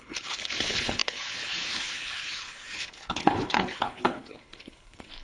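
Foam packing inserts and a cardboard box being handled as the packing is pulled out: a long rustling scrape, then several sharper scrapes and knocks.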